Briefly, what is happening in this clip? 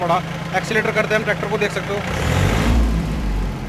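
A 36 hp John Deere 3036EN compact tractor's diesel engine runs steadily at idle, with voices in the background.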